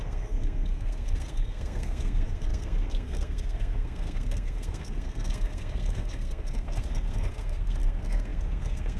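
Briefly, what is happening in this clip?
Vehicle driving on an unsealed gravel road, heard from inside the cabin: a heavy low rumble of engine and tyres with rattling.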